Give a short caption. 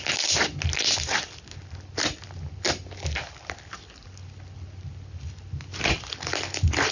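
Glossy slime mixed with foam beads being squeezed, stretched and poked by hand: irregular sticky clicks and crackles that come in clusters, with quieter gaps between.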